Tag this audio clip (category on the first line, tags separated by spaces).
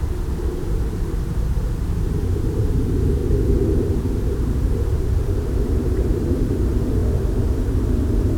Soundscapes > Nature
field-recording raspberry-pi